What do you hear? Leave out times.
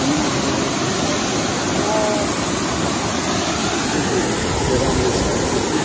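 Aguasabon Falls rushing down into its rock gorge: a steady, even wash of water noise that holds level throughout.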